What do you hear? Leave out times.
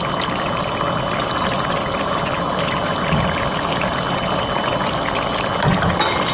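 Butter-based seafood boil sauce bubbling in a stainless steel pot, a steady simmering hiss.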